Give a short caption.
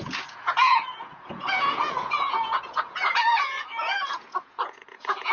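A flock of chickens clucking and squawking continuously, many short overlapping calls.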